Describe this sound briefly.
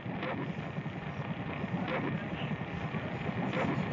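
Muffled, low-fidelity rumbling noise that grows gradually louder.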